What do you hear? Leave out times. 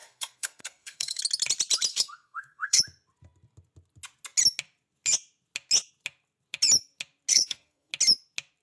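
A lovebird and a budgerigar calling.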